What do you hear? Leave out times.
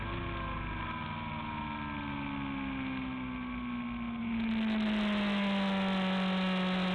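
Honda CBR1000RR's inline-four engine heard from a mount on the bike, its pitch sinking and climbing several times as the rider rolls off and gets back on the throttle through the corners.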